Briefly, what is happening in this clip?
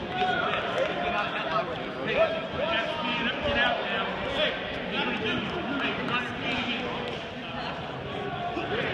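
Coaches and spectators shouting and talking over one another in a gymnasium, with occasional thuds of wrestlers on the mat.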